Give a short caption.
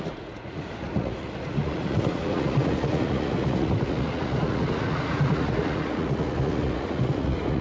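A JR Kyushu 885 series electric limited express running over a steel girder bridge.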